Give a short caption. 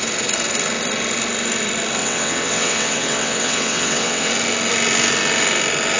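A turning tool cutting into a spinning wooden blank on a wood lathe: a steady rasping hiss of shavings tearing off over the lathe's running motor.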